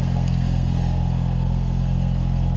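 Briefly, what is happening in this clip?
Porsche 996 Turbo's twin-turbocharged flat-six running under way.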